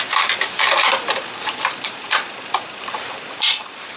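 Small clicks and rattles of a magazine being fitted into the magazine well of a Cyma CM.702 M24 spring airsoft sniper rifle, with one loud click near the end.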